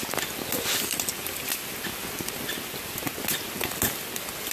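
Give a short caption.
Wood fire crackling: irregular sharp pops and snaps from the burning logs, a dozen or so scattered through a faint hiss.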